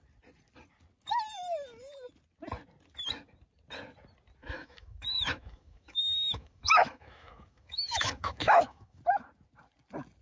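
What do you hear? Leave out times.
Dogs calling in scattered single sounds: a falling whine, a few thin high-pitched yips.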